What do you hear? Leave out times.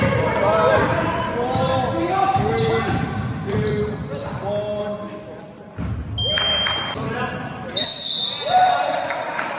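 A basketball bouncing on a sports-hall floor during play, with players' indistinct shouts and calls and short squeaks, all echoing in the large hall.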